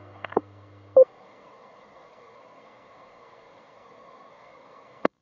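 Two-metre amateur radio repeater heard through a receiver at the end of a check-in. The caller's low 100 Hz access-tone hum stops with a short courtesy beep about a second in. The repeater's carrier then hangs with a faint hiss until a sharp click about five seconds in, when it drops and the squelch closes to silence.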